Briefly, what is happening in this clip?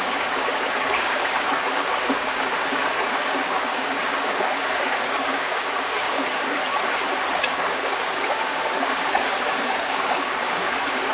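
Shallow stream water flowing and trickling steadily over stones.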